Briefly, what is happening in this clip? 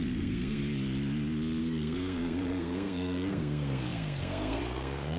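Race quad's engine being ridden hard around a motocross track, revving up and dropping back again and again with the throttle and gear changes.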